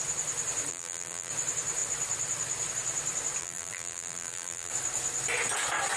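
Onion pakoras deep-frying in a pan of hot oil with a steady sizzle, under a steady high-pitched fast-pulsing trill. About five seconds in, a metal slotted spoon clatters against the pan several times.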